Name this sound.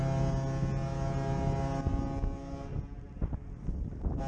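ship horn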